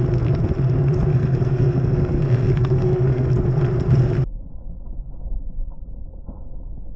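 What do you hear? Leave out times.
Steady rumble and wind noise of a knobbly-tyred bike rolling along a rough trail, picked up by a camera mounted on the bike.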